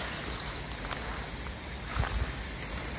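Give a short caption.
Steady background chorus of insects singing in the vegetation.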